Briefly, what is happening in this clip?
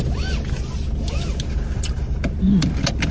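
Steady low hum of a car cabin, with a few light clicks and knocks as a plastic drink cup is handled.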